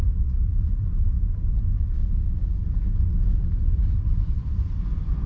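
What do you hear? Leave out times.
Steady low rumble of road and engine noise inside a moving Suzuki car's cabin.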